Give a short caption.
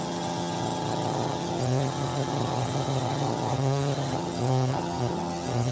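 Chainsaw cutting into a small tree trunk.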